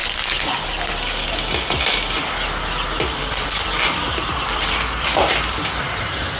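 A large kitchen knife slicing through the crisp baked phyllo crust of a custard pie (bougatsa) on a wooden cutting board: scattered, irregular crackles and crunches of the flaky pastry.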